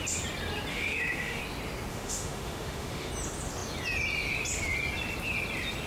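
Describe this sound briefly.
Woodland ambience: scattered birdsong of short chirps and brief warbled phrases, with a few sharp high ticks, over a steady low background hiss.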